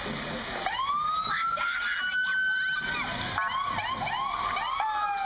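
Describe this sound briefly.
Fire truck sirens.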